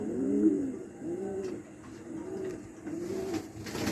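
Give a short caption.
Domestic pigeons cooing.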